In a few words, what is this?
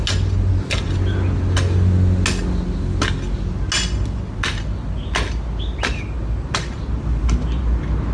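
garden hoe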